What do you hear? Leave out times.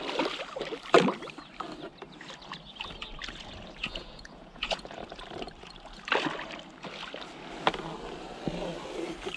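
A hooked carp splashing and thrashing at the surface close to the bank.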